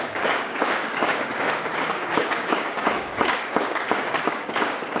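Concert audience applauding: many people clapping steadily.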